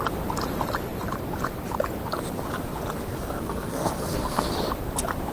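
A dog lapping water at the edge of a pond: faint, irregular small clicks and splashes.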